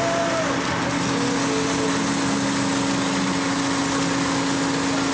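Machinery of a menhaden purse-seine boat running steadily: a constant low hum under a loud wash of noise.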